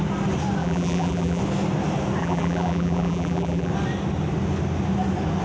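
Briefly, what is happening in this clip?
R142 subway car running between stations.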